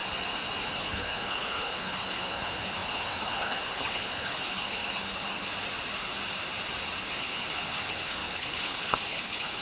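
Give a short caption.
Steady hiss of water from a garden hose spraying onto grass and wet pavement, with a few faint clicks.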